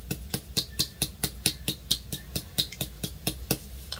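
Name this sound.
bottle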